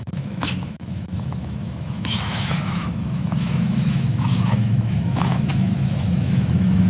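Cardboard packaging rubbing and scraping as an inner tray is slid out of its box sleeve, with a sharp tap under a second in. A steady low hum sits underneath.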